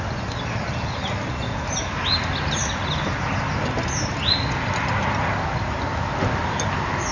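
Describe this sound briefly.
Wind rumbling on the microphone, with birds chirping repeatedly in short, rising chirps.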